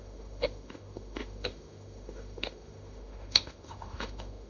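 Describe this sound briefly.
Close-miked eating sounds from a chocolate ice-cream dessert.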